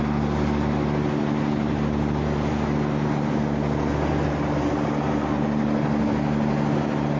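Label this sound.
tugboat engine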